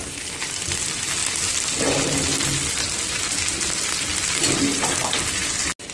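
Butter sizzling on a hot iron tawa as idli fries with chopped onion, garlic and coriander: a steady crackling hiss.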